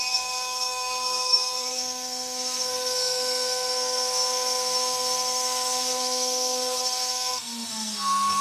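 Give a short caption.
CNC milling machine cutting aluminum plate with a quarter-inch two-flute carbide end mill spinning at about 15,000 RPM: a steady, high-pitched whine.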